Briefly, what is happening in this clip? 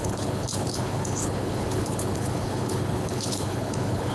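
Small coins clinking and ticking irregularly as loose change is picked through and counted out by hand, over a steady low hum.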